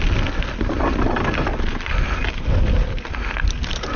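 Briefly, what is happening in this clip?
Mountain bike being ridden on a dirt trail: an uneven low rumble from the tyres and wind on the microphone, with scattered clicks and rattles from the bike.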